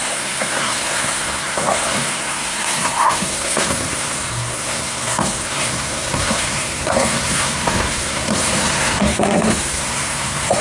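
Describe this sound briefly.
Curry chicken sizzling in a non-stick frying pan as it is stirred with a plastic spatula, the spatula scraping and knocking against the pan at irregular moments.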